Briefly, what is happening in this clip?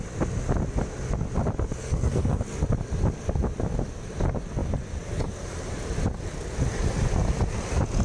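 Wind buffeting the microphone over the road noise of a moving car, with rapid gusty fluctuations.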